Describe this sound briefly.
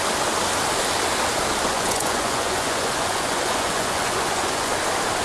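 Steady rushing of a small stream's flowing water.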